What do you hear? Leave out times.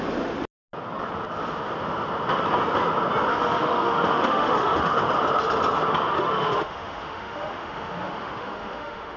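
Tram running along street track.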